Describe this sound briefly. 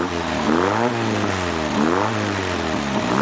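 Marlin Roadster's engine running through its twin-tailpipe exhaust.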